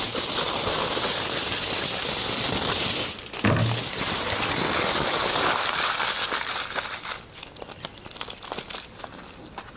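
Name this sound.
aluminium foil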